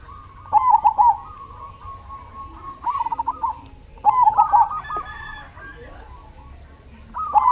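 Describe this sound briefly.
Zebra dove (perkutut) singing.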